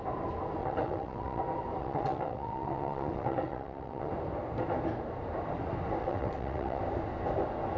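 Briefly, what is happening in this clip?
Saikyō Line electric commuter train running, heard from inside the train: a steady rumble of wheels on rail with scattered clicks over rail joints and points.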